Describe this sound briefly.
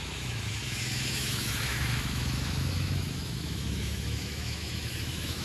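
Bus engine running steadily with a low drone.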